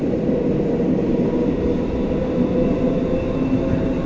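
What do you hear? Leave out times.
Tokyo Metro Tozai Line subway train running through the tunnel, its permanent-magnet synchronous traction motors giving a steady two-tone hum over the rumble of the wheels.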